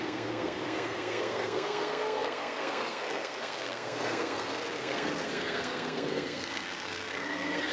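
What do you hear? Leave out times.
A field of street stock race cars running on an oval track, several V8 engines overlapping, their pitch rising and falling as the cars accelerate and ease off.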